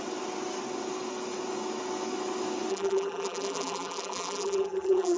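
High-powered countertop blender running steadily as it blends frozen bananas, cocoa powder and water into a thick mix. Its motor pitch rises about halfway through, then falls and cuts out near the end as the blender is stopped and spins down.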